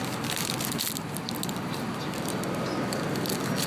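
Grey squirrel gnawing a nut close by, sharp crisp crunching clicks in a cluster about a second in and again near the end, over a steady background hiss.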